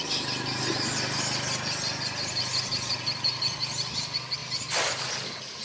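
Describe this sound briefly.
A high, fast-pulsing trill of calling insects or birds runs on behind the scene.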